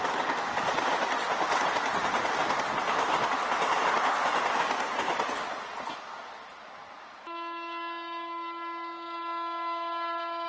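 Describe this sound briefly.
An Indian Railways express train blows its multi-tone horn as it approaches.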